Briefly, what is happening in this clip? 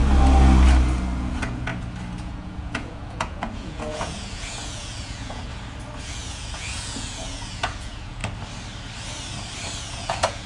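Sheet-metal cover of a CCTV DVR recorder being slid shut and the unit handled: scraping and a string of metal clicks and light knocks.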